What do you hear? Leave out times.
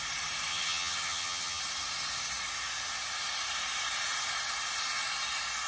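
Steam locomotive venting steam.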